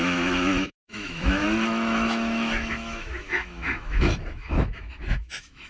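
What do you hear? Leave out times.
Motocross bike engine revving hard, its pitch rising and falling.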